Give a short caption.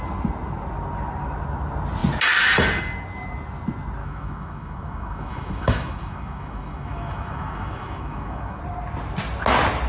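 Steel fencing blades striking together during a blade-preparation drill.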